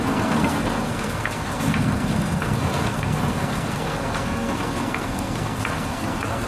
Castello, Venezia, Italy - Confusion at Biennale di Venezia. Creepy.
Binaural recordings. I suggest to listen with headphones and to turn up the volume.
Just shot a "sound-photograph" of this place, during one of the most important Festivals of Art and Architecture of the world. I find it a bit creepy.
Recordings made with a Tascam DR-05 / by Lorenzo Minneci
November 2016